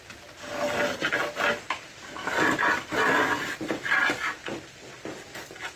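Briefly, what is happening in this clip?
Irregular scraping and rubbing as ceramic tiles are handled and marked with a pencil.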